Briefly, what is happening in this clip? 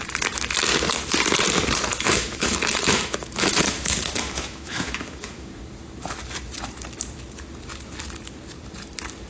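Plastic piping bag crinkling and tearing as it is peeled off a mass of soft slime.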